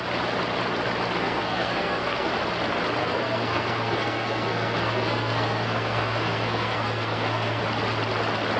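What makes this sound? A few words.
creek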